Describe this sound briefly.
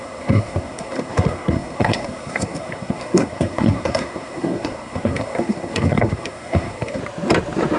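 Irregular light clicks, taps and knocks of hands handling the blower motor's wiring lead and plastic clips under a car's dashboard.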